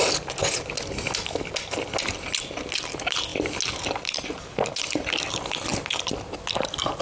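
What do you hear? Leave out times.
Close-miked chewing and biting of momos (dumplings) dipped in sauce: a continuous, irregular run of wet mouth sounds with many quick, sharp clicks.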